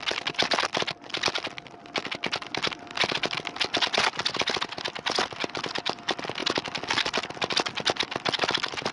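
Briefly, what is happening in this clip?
Lime rental electric scooter rattling and clattering continuously while being ridden.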